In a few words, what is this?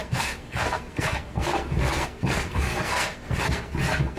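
hand mixing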